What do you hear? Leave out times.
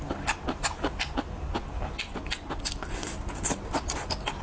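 Close-miked chewing and biting of grilled skewered food: a dense run of crisp clicks, crackles and wet mouth sounds over a steady low hum.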